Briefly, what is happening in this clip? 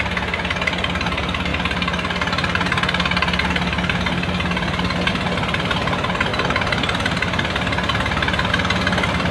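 Ruston narrow-gauge diesel locomotive's engine running as it approaches slowly, growing steadily louder.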